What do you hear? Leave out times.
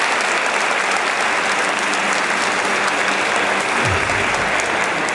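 Arena audience applauding steadily.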